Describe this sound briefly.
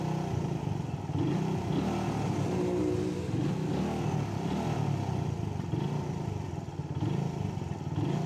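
Suzuki Raider 150's single-cylinder four-stroke engine running at idle.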